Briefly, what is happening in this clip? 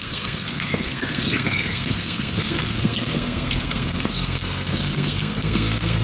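Vegetables, cheese and sausages sizzling on a grill grate: a steady crackling hiss with scattered small pops.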